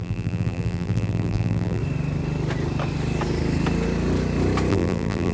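Motorcycle engine running steadily with a fast low pulsing, growing louder about three and a half to four and a half seconds in.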